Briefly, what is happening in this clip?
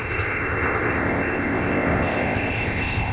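Distant approaching diesel freight train: a steady low rumble.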